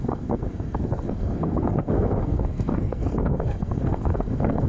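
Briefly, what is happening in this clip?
Motorcycle engine running under way, with wind and road rumble on the handlebar-mounted microphone.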